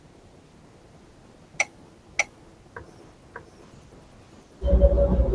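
Four faint computer mouse clicks about half a second apart, the first two louder, then a steady hum with a low drone from about four and a half seconds in, as the microphone comes live.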